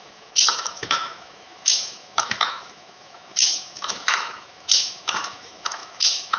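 Magnetic rings and 17 mm steel balls snapping together with sharp metallic clicks, about a dozen at an uneven pace, some in quick pairs and triples.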